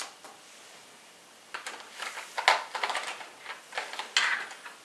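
Game dice being picked up and set down on cards on a wooden table: a scatter of light clicks and small clatters, densest from about one and a half seconds in.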